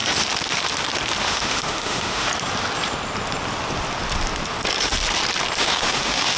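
Catfish fillets sizzling as they are dropped into hot browned butter and canola oil in a cast-iron pot. The sizzle surges as a fillet goes in right at the start and again about four and a half seconds in, over a steady lower frying hiss.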